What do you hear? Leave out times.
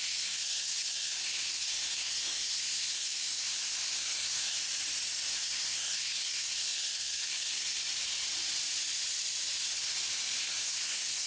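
Abrasive in a homemade sanding jig held against a wooden cylinder spinning on a lathe, giving a steady, even sanding hiss.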